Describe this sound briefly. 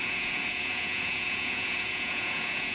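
DC TIG welding arc held steadily while a bead is laid with filler rod.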